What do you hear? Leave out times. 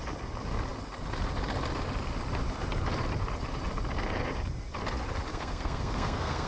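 Wind buffeting the action camera's microphone over the steady rumble of tyres on a dirt trail, as a Trek Slash 9.9 enduro mountain bike descends at speed, with frequent small knocks from the bike and trail.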